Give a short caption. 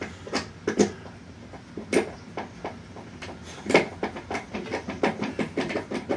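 Clicks and knocks from hands and a small tool working screws into a flat-pack desk panel: a few sharp knocks.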